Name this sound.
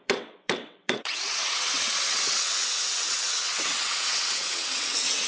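power tool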